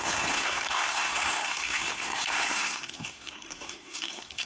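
Thin plastic bag crinkling and rustling as a hand digs into it for sticky rice, for about three seconds, then only a few faint handling clicks.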